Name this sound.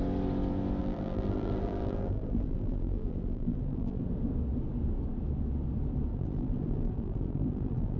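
car engine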